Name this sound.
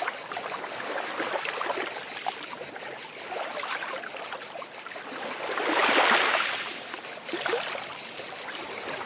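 water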